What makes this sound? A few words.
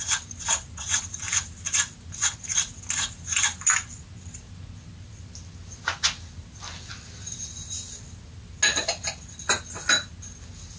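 chandelier parts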